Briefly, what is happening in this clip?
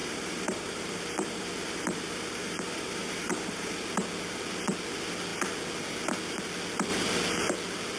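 Radio signal of the pulsar PSR B0329+54 played as sound.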